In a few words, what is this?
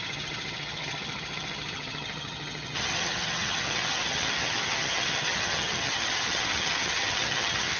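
jigsaw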